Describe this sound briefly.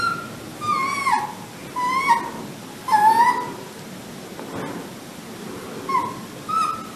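Red fox kit giving faint, short high-pitched whimpering squeaks, about eight of them, several dipping and rising in pitch.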